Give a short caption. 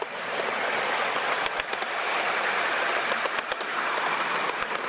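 Miniature railway train running along its track, heard from on board.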